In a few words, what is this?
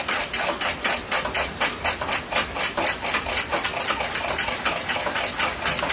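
watch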